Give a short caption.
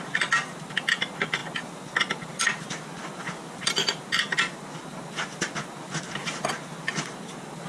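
Hand ratchet clicking as a nut on a car's front suspension is turned, in quick runs of strokes.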